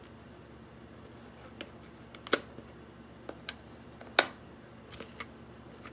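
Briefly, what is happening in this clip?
Rubber bands being stretched by hand and snapped around a square of cardboard: irregular sharp snaps and taps.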